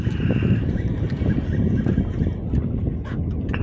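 Wind buffeting the microphone over open water, a steady low rumble, with a few light clicks.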